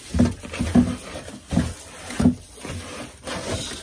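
Rummaging in a cardboard shipping box and its packing: rustling with several dull knocks as a long wooden board is worked loose.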